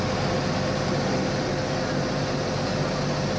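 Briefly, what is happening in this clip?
Ferryboat under way: its engines running with a steady low drone and a steady hum above it, over water rushing and foaming along the hull.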